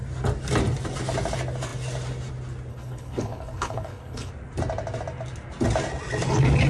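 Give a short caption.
Sheet-metal pizza peel clanking and scraping on a metal-covered table, scattered sharp clinks and knocks over a steady low hum.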